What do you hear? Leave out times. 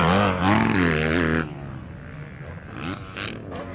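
Motocross dirt bike engines revving up and falling off again and again as bikes ride the track and take the jumps.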